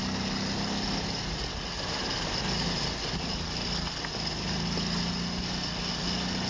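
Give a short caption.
Off-road buggy's engine running under load, its pitch rising, holding and dropping several times as the throttle is worked, over a steady rumble with knocks from the rough ground.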